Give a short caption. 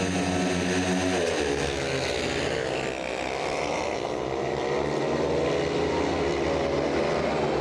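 Several speedway motorcycles, each with a 500cc single-cylinder methanol engine, racing round a shale track. Their engines rise and fall in pitch as the riders accelerate and ease off through the bends.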